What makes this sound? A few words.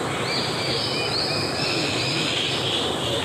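sparrowhawk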